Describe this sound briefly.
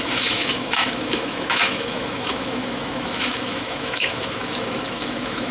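Close-up eating sounds: wet chewing and mouth smacks, with scattered sharp clicks of wooden chopsticks picking food from a plastic tray, over a low steady hum.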